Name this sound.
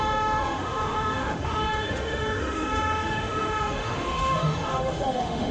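vehicle horn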